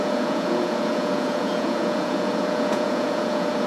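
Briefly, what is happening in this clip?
Steady machine hum with one constant mid-pitched tone running through it, unchanging throughout.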